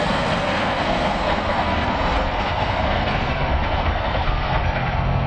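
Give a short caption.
Norfolk Southern Triple Crown RoadRailer trailers rolling past on their rail bogies, a steady loud rumble with wheel clatter.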